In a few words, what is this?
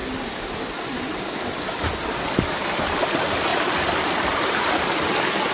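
stream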